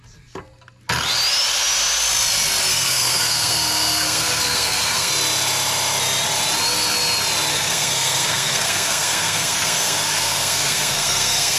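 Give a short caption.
A few light knocks.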